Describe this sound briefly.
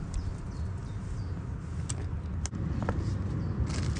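Wind rumbling on the microphone, with rustling and scattered clicks from bags and a plastic water bottle being handled.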